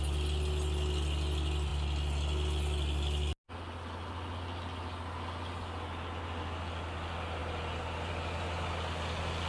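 A motor running steadily with a low, even hum. It cuts out abruptly for a moment about three and a half seconds in, then a steady hum at a slightly different pitch carries on.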